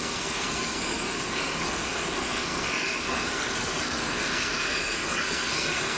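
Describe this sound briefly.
Continuous hiss of a dry abrasive sandblasting gun blasting an aluminium BSA motorcycle crankcase inside a blast cabinet, steady throughout, over a steady machine hum. This is the pre-clean before vapour blasting.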